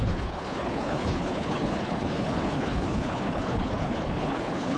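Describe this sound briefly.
Surf breaking and washing up the shore, with wind buffeting the microphone.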